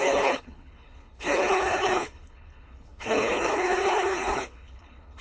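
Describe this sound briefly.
Hard breaths blown out through a three-ply disposable face mask at a lighter flame held against it, a test of how much air gets through.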